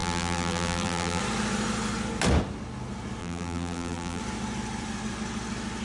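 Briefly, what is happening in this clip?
Chevrolet 327 V8 idling steadily.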